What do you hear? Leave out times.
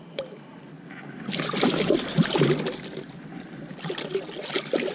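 A hooked redfish thrashing and splashing at the water's surface beside the boat as it is grabbed by hand, in three splashy bursts.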